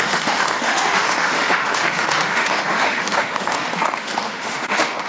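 Audience and panel applauding, many hands clapping at once; it starts abruptly and begins to fade near the end.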